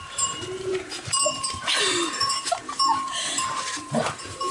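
Bells on cows ringing on and off as the cows move about, with a few short calls in between, one falling in pitch about two seconds in.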